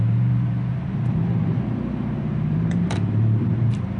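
A motor vehicle running outside, heard through an open window: its low engine note swells and shifts in pitch as it passes, then fades near the end. A couple of light clicks about three seconds in.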